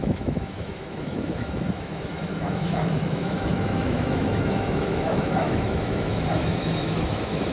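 Pacific National 81 class diesel-electric locomotives hauling a hopper train pass close by. Their engines' rumble grows louder over the first few seconds as the lead unit comes alongside, then holds steady as the second locomotive goes past. A thin high whine runs through the middle, and there is one sharp clank near the end.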